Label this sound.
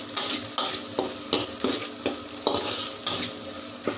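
stir-frying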